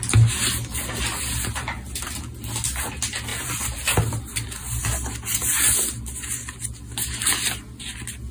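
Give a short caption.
Vinyl stickers being peeled off their backing and pressed onto journal pages: irregular crackly peeling and paper rustling, with a few sharp clicks.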